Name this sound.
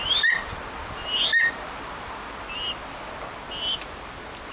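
bird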